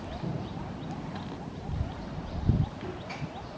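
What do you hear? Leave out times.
A rapid, steady series of short repeated chirping calls from a small animal in the background.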